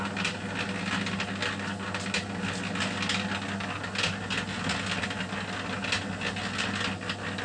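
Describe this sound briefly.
Small electric drum concrete mixer running, its drum turning to mix a batch of dry ground feed: a steady motor hum with irregular clicks and knocks throughout.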